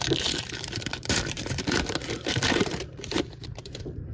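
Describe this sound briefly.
Crinkling and tearing of a trading-card pack's wrapper as it is handled and opened.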